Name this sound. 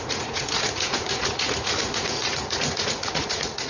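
clicking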